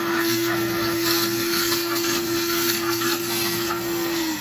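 Vacuum cleaner with a hose and wand running steadily, its motor giving a steady hum over the rush of suction. Near the end its note falls in pitch and it gets quieter as the motor winds down.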